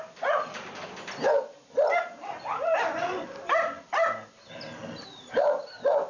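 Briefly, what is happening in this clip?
Several dogs barking and yipping.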